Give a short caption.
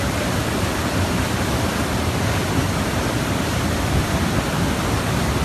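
Steady rushing noise of water flowing through a small hydro turbine that drives an alternator.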